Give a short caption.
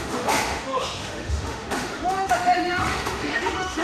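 Squash balls striking court walls and floor, sharp knocks scattered irregularly, over steady chatter of spectators' voices in a large hall.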